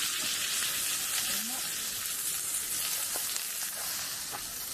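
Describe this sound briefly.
Steak sizzling in a cast-iron pan: a steady frying hiss with a few small crackles.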